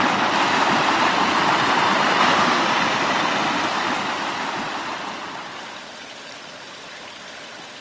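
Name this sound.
stream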